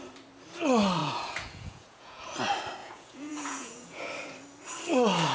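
A person straining through slow cable kickback reps: two loud, drawn-out falling grunts about four seconds apart, with hard breaths in between.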